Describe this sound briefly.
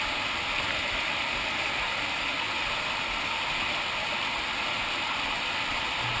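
River whitewater rushing steadily over rocks and small cascades.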